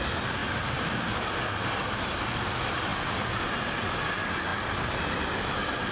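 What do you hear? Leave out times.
Freight train hauled by a Siemens Taurus electric locomotive passing close at speed.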